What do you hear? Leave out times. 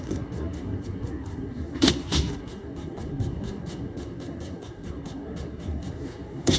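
Bristle brush scrubbing and dabbing over the carved moulding of a gilded wooden picture frame: a quiet, scratchy rubbing broken by many small ticks.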